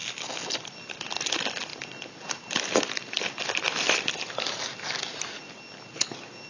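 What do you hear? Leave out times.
Scattered sharp, wet mouth clicks and smacks from eating an ice pop.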